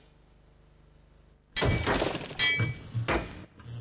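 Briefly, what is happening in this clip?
Sound collage of samples recorded in a car scrapyard.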